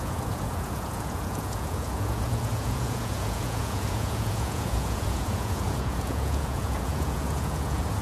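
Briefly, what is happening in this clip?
Very heavy rain falling steadily on tiled roofs, banana leaves and puddled village lanes.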